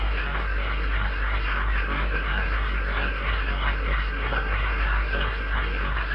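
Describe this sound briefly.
Steady hiss and low hum from a security camera's built-in microphone, with no distinct sounds standing out.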